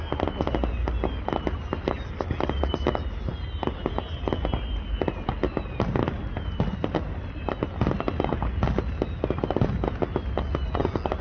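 Aerial fireworks shells bursting in a rapid, unbroken barrage of bangs and crackles. Thin high tones slide down in pitch over and over above the bangs.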